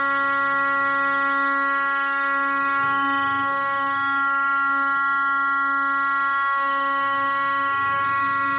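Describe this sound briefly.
Simplex 4041 fire alarm horn, a rebadged Federal Signal 450 Vibratone DC vibrating horn, sounding one continuous loud buzzing tone rich in overtones.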